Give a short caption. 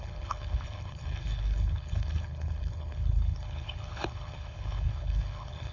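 Wind rumbling on the microphone.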